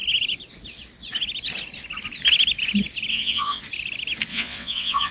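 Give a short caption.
Muscovy ducklings peeping.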